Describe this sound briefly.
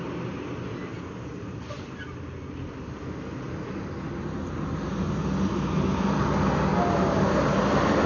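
Garbage truck's diesel engine running as the truck drives up and passes close by, growing steadily louder.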